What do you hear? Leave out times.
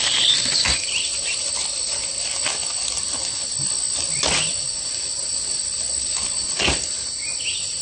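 Insects droning steadily at a high pitch.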